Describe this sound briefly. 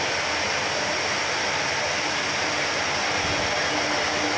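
A steady, even hiss with a faint low hum through it.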